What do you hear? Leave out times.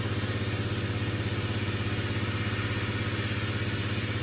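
Air sandblaster gun with a boron carbide nozzle blasting metal parts inside a blast cabinet: a loud, steady hiss of compressed air and abrasive.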